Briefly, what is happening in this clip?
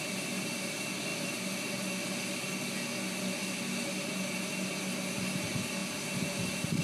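Steady mechanical hum and hiss with several fixed tones, even throughout.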